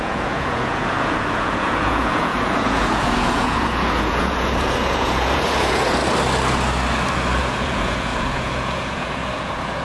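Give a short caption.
A motor vehicle passing.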